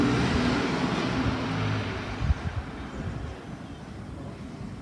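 Steady rushing vehicle noise that fades away over about three seconds, with one short knock about two and a half seconds in.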